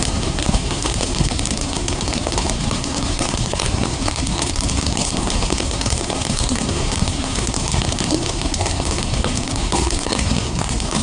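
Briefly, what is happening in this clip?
Wood fire crackling, with sharp pops scattered irregularly over a steady low rush of the flames.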